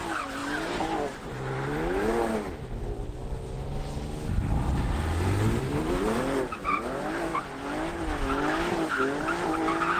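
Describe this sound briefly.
The 2018 Ford GT's twin-turbocharged 3.5-litre V6 being revved hard and repeatedly while it spins donuts, its pitch rising and falling in quick waves with several sharp climbs, over tyres skidding on wet pavement.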